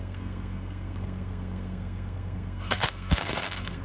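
Steady hum from a Sealey Mighty Mig 100 flux-core welder, then about three seconds in the flux-core wire arc strikes on thin sheet steel and crackles, starting a spot weld.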